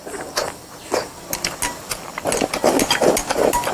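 Eating sounds: wooden chopsticks clicking against a ceramic bowl as food is shovelled into the mouth, with chewing, growing busier about halfway in.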